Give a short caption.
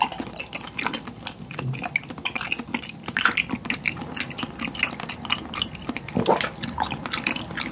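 Close-up eating sounds of taro milk tea with chewy tapioca pearls spooned from a glass bowl with a wooden spoon: wet slurps, mouth smacks and chewing, with a light clink of spoon on bowl.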